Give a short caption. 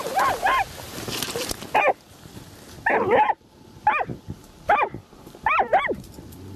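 Laika hunting dog barking repeatedly in quick runs with short pauses, baying at a badger in its burrow.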